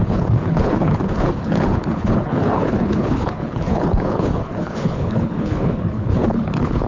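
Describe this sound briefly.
Wind rushing on the microphone over rough, uneven noise of travelling across snow-covered ice, with scattered irregular knocks.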